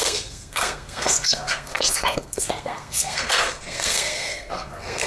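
A woman's soft whispering and breathing, with a few small clicks.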